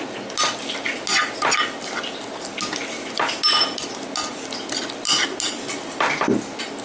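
Metal spoon stirring thick sour cream sauce in a ceramic bowl: irregular scrapes and clinks of the spoon against the bowl, some with a brief high ring.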